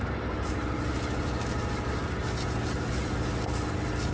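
Steady low hum of a tugboat's onboard machinery filling the galley, with a few faint clicks from handling at the counter.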